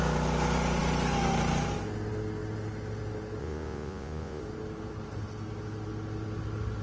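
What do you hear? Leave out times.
Commercial mower engines running.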